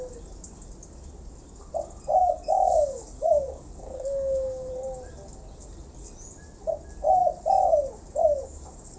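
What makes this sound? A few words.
dove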